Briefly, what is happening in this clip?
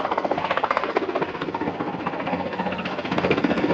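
Helicopter hovering under a slung load, its rotor beating rapidly and steadily.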